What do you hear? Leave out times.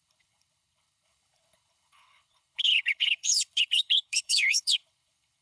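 Male orange-headed thrush singing in five separate phrases of rapid, varied high notes with pauses between.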